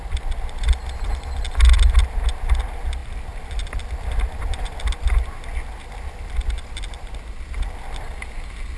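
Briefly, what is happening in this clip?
Wind buffeting the microphone of a helmet camera on a moving bicycle, a rumble that swells and fades unevenly, with knocks and rattles from the bike and tyres on a bumpy dirt trail.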